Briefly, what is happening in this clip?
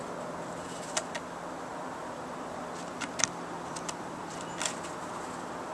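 A blue jay on a wooden deck railing, landing by a pile of in-shell peanuts and picking at them.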